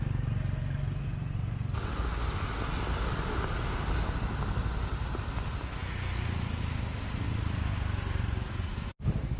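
Steady road traffic by a busy street, with motorbikes and cars passing. The sound changes abruptly about one and a half seconds in and drops out for a split second near the end.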